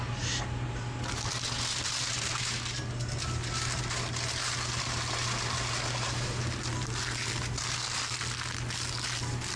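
Deli paper and foil crinkling and rustling by hand as a foil-wrapped pita is rolled up in wrapping paper and its end twisted closed, in irregular scratchy bursts over a steady low hum.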